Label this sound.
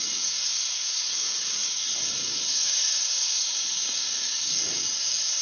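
air vacuum tool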